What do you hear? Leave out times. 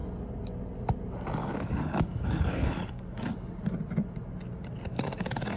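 A box cutter slitting packing tape along the seams of a cardboard box: irregular scraping and tearing of tape and cardboard with scattered sharp clicks and knocks.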